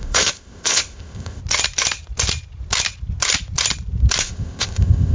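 Suppressed 9mm AR-style carbine (16-inch Rock River Arms 9mm upper with a YHM XL Wraith suppressor) firing a rapid string of about eleven semi-automatic shots, roughly two a second. Each shot is a short, sharp crack, which the shooter says you can barely hear, quiet enough to fire with no earplugs.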